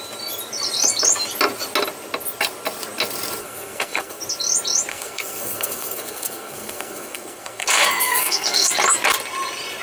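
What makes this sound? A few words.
hose handling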